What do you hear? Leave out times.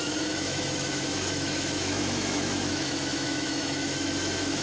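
Industrial lockstitch sewing machine running at a steady speed while stitching satin ribbon onto tulle, with a faint whine over the motor.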